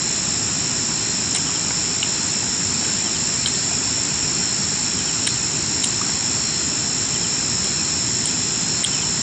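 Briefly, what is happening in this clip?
Steady, shrill chorus of crickets and other insects.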